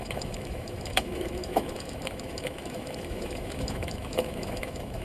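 Mountain bike rolling over a dirt singletrack, heard from a camera mounted on the bike: a steady rumble and rattle from the tyres and frame, with a few sharp knocks as it jolts over bumps.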